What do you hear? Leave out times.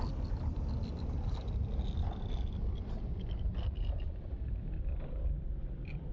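Car engine running and tyres rolling on a wet gravel road: a steady low rumble with scattered small clicks, heard from inside the cabin.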